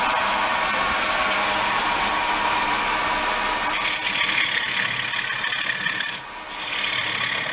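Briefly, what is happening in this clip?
Lathe-turning cut into a spinning blank of hard, still-wet ash with a cutter made from a drill bit.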